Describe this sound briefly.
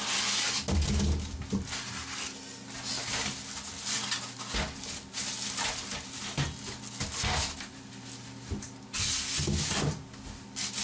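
Plastic wrapping and foam packaging rustling and creaking as a boxed PC case is handled, lifted out of its cardboard box and set down.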